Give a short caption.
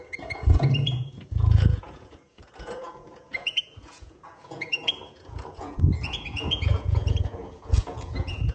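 Young European goldfinches giving short, repeated chirps, over scattered clicks and low thumps from birds moving about the cage.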